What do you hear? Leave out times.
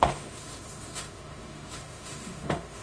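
Gloved hands handling things on a kitchen countertop.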